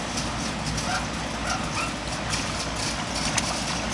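A dog whimpering in short rising whines, repeated every half second or so, over light splashing of hands in a plastic water table and a steady low rumble.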